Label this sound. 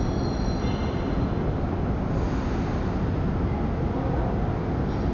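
subway train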